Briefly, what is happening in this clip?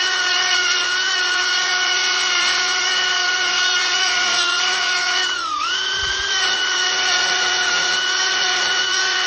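Handheld rotary tool running at high speed, a small spherical burr grinding into pine wood, giving a steady high whine.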